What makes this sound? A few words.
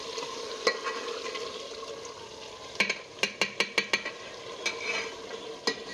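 cooking pot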